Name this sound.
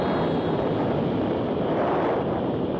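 ATV engine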